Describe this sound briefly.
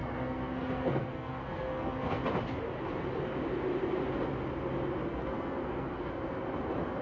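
Running sound inside a JR East E231-800 series electric train, heard from directly above the traction motors of a motor car. The train runs at a steady speed.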